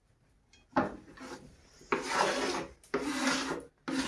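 Kitchen knife scraping chopped onions across a wooden cutting board into a frying pan: a sharp scrape about a second in, then three longer scrapes one after another.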